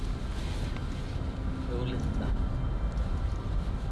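Car cabin road noise: a steady low rumble of tyres and engine, heard from inside the car as it drives slowly over a rough, muddy dirt road.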